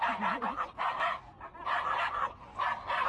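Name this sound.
dog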